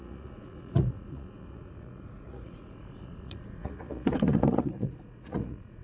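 A sharp knock about half a second in, then a short clatter of knocks about four seconds in and one more just after, over a steady low rumble.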